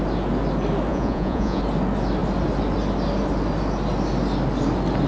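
Small birds chirping repeatedly over a steady background hiss and low mains hum.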